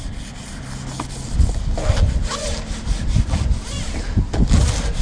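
Abrasive pad rubbed by hand over the painted metal frame of a security door in back-and-forth strokes, scuffing the gloss off ahead of repainting. Wind rumbles on the microphone from about one and a half seconds in.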